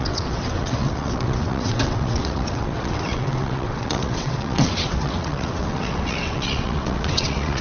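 A Parson Russell Terrier puppy's claws clicking and skittering irregularly on a hardwood floor as it scampers and pounces, with one slightly louder knock about four and a half seconds in.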